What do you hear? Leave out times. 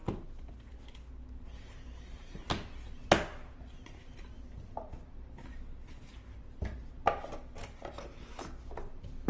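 Handling of a cardboard trading-card box and plastic card holders: the lid is lifted off and cards in clear plastic cases are taken out and set down on a table, giving about nine scattered light taps and knocks.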